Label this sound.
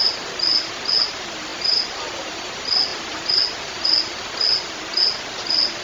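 cricket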